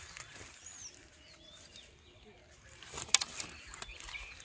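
Birds chirping in the background, short high calls scattered throughout. A single sharp knock a little over three seconds in is the loudest sound.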